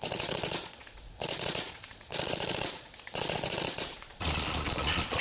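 Cobra Angel LED electropneumatic paintball marker firing four rapid strings of shots, about a dozen a second, each string lasting about a second.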